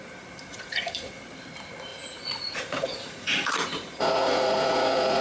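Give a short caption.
Scattered clicks and knocks of a glass being handled and milk poured into a glass of ice.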